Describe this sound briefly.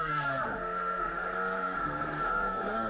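KTM 125 SX two-stroke motocross bike engine, ridden hard.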